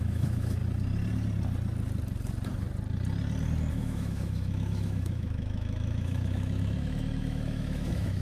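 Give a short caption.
Toyota Hilux engine working under load as the truck crawls up a steep rocky track, its pitch rising and falling with the throttle.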